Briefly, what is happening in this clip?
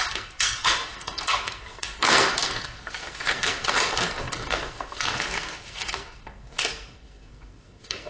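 Hands crinkling and handling a clear resealable plastic zip bag.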